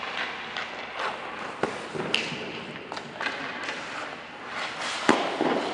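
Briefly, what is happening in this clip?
Ice hockey sounds: skate blades scraping and hissing on the ice, with sharp clacks of sticks and pucks scattered throughout.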